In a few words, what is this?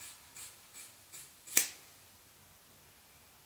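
scissors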